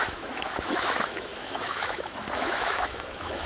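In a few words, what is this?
splashing footsteps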